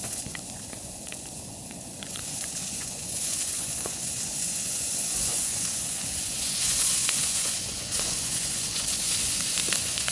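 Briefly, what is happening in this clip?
Meat sizzling as it cooks.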